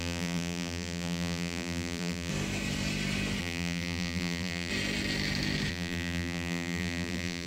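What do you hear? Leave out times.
Toy train running on its track.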